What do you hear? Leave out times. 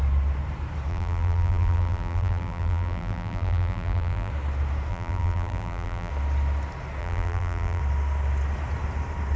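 Heavy diesel earthmoving machinery running: a continuous low engine rumble that swells and dips, with a faint steady whine above it.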